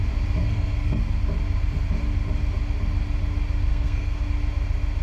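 Steady low rumble with a constant hum over it, even in loudness, with no sharp bang.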